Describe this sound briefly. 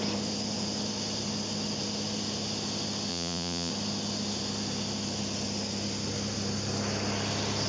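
Single-engine Cessna's piston engine and propeller running steadily in flight, heard inside the cabin.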